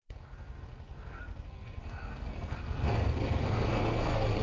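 Kawasaki Ninja 650's parallel-twin engine idling with a steady low rumble, which gets louder about three seconds in. The sound opens after a split second of silence.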